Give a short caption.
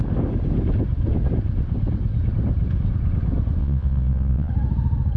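Motorcycle engine running steadily under way, a continuous low drone with a few short rattly knocks mixed in.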